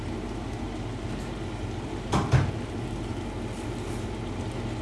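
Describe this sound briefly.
Sliced tomatoes sizzling as they fry in hot oil in a steel pot.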